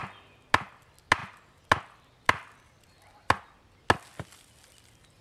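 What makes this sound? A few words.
wooden pole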